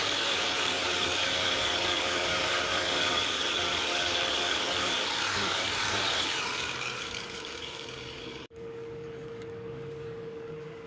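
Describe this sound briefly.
Angle grinder with an abrasive disc starting up sharply and running steadily with a high whine while grinding a metal part of a bench vise.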